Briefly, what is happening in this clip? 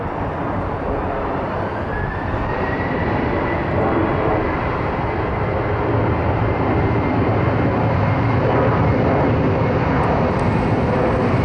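A Boeing 737-800's CFM56-7B turbofan engines running as the jet lines up on the runway.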